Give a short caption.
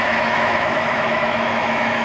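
Simulated truck diesel engine sound from the MFC-01 sound unit of a 1/14 Tamiya Scania R620 RC truck, running steadily as the model drives. Three short hisses come through.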